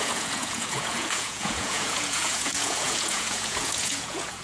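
Water splashing and lapping around an elephant standing in a shallow river, its trunk stirring the water.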